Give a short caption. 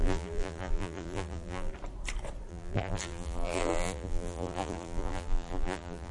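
Close-miked mouth sounds of a person eating with her hands: chewing, biting and some crunching of food, with many small wet clicks throughout.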